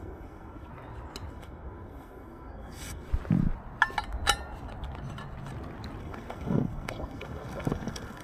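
Two sharp, ringing metal clinks a little over three and a half seconds in from a stainless steel drinks flask being handled, with a few softer knocks after. Under them, a steady hum of distant road traffic.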